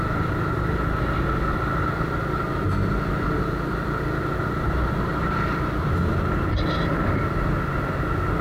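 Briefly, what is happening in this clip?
Motor scooter running steadily along the road, its engine and road noise mixed with a low rumble of wind on the microphone and a steady high whine.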